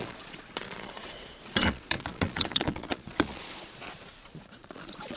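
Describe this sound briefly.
Water splashing and sloshing with irregular knocks and clicks of handling in a small boat as a small bream is landed.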